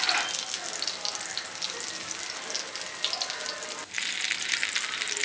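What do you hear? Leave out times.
Whole masala-coated tilapia and curry leaves sizzling and crackling steadily in hot oil in a pan.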